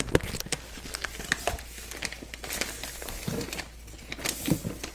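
Large plastic bag of rice crinkling as it is handled and gathered shut.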